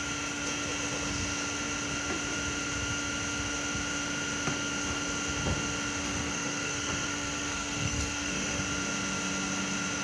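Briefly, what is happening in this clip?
LPG forecourt dispenser pump running with a steady, even hum while gas is pumped into a vehicle's LPG tank, which is not yet full.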